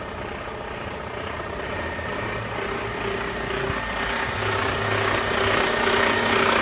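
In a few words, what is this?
truck engine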